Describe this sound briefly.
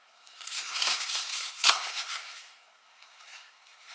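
Kitchen handling noises: three bursts of rustling and crinkling with a few sharp clicks.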